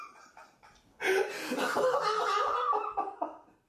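Men laughing hard. The laughter dies down briefly, bursts out again loudly about a second in, and trails off near the end.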